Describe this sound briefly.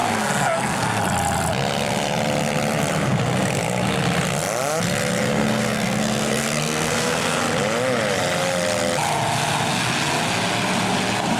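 Several demolition derby cars and pickup trucks running at once, their engines revving up and down over one another as they spin their wheels in the mud and ram each other.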